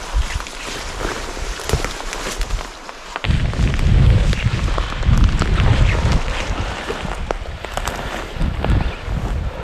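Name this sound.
footsteps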